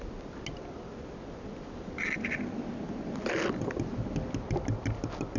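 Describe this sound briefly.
Fork beating raw eggs in a glass bowl.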